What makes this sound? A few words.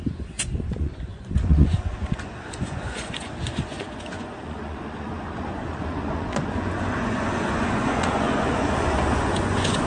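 aerosol spray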